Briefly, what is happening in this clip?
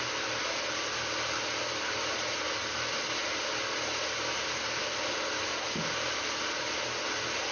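Benchtop CNC milling machine's spindle running while a small drill bores into a tiny part, under a loud, steady hiss of air from the brass coolant nozzle.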